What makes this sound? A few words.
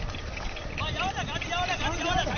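vehicle horn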